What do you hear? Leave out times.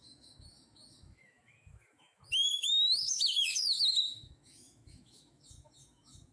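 Oriental magpie-robin singing.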